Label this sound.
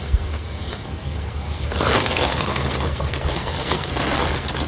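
potting soil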